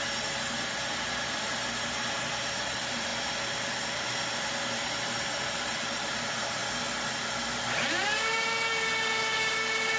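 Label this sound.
router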